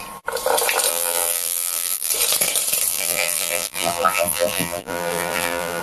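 Cooking in a stovetop pot: food sizzling in hot oil and being stirred with clinks against the pot, then water poured in. It comes in short pieces, each cut off suddenly.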